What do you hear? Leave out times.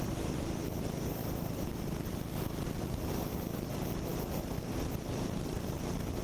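Motorcycle engine running steadily at cruising speed, heard from the saddle, mixed with constant wind rushing over the camera microphone.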